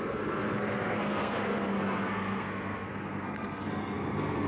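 Motorcycle riding along a highway: a steady engine drone under a rush of wind and road noise, louder in the first two seconds as a heavy goods truck passes the other way.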